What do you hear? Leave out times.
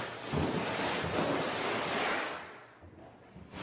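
Paper wallpaper being torn and peeled off a wall by hand, coming away easily without steaming.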